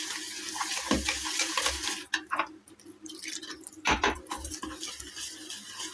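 Wire whisk stirring a wet semolina and buttermilk batter in a plastic bowl, with light scraping and clicks of the whisk against the bowl and a brief pause. A sharper knock comes about three and a half seconds in.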